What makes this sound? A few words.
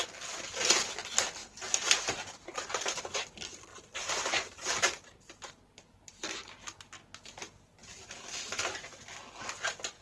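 balloon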